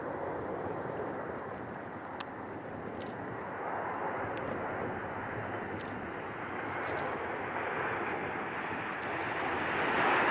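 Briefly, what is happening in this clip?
Antonov An-225 Mriya's six D-18T turbofan engines passing low overhead on landing approach.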